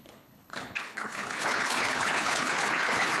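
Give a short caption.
Congregation applauding.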